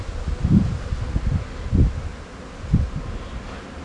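Wind buffeting the microphone in irregular low rumbling gusts, the strongest at about one, two and three seconds in.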